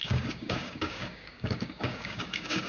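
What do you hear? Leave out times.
Fingers scraping and tapping on a stainless steel plate while scooping up the last of the rice by hand, mixed with chewing. The sound is a string of short, irregular clicks and scrapes.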